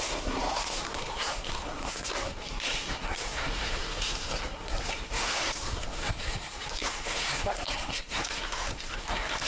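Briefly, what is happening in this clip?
A person biting and chewing crisp, flaky baked pastry close to the microphone: a continuous run of crunching and crackling crust with chewing sounds.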